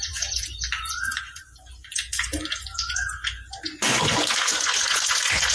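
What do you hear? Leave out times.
Curry leaves and a dried red chilli frying in hot oil in a small iron tempering pan: steady sizzling with many small crackles and pops.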